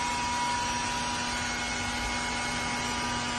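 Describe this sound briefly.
Hand-held hair dryer blowing steadily.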